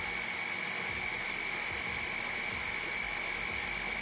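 Ninja blender's motor running steadily under a hand pressing its top, chopping hominy in water, with a steady high whine.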